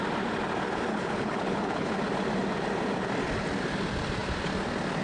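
Level-crossing barrier booms lowering, over a steady mechanical hum.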